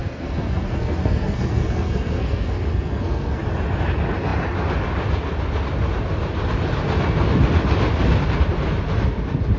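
Freight cars rolling past on the rails: a steady rumble with wheels clacking over the rail joints.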